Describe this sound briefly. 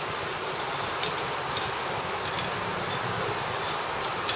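Steady faint background hiss, with a few soft clicks and taps from hands sprinkling ground peanuts out of a bowl onto mashed soaked sago seeds and mixing them on a plate.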